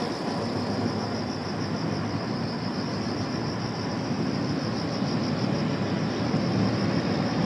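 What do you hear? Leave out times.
JR Freight container train, hauled by an electric locomotive, running over a steel girder bridge.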